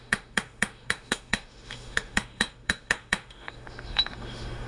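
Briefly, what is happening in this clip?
Ball-peen hammer tapping a steel socket held against a motorcycle clutch pressure plate.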